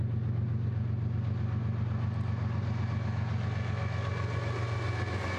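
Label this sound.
freight train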